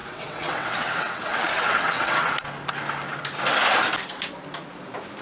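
Roller shutter being lowered: the slats rattle down for about two seconds with a faint high squeal, then give a louder clatter about three and a half seconds in as the shutter closes, followed by a few light knocks.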